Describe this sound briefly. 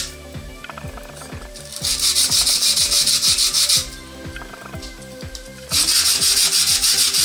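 Edge of a small plexiglas (acrylic) plate rubbed back and forth by hand on a flat sheet of 120-grit sandpaper to chamfer it.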